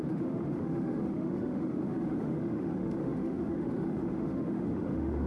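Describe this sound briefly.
Steady roar of jet airliner cabin noise in flight: engine and airflow noise heard from a window seat.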